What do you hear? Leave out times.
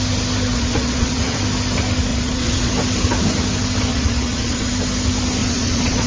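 Automatic flat-bottle filling, plugging and capping machine running: a steady mechanical hum under a constant hiss from the turntable, feeders and air lines.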